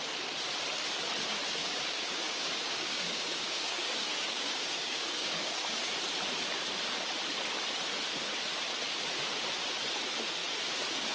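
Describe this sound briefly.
Shallow, fast-flowing river rushing steadily over rocks, a loud even noise.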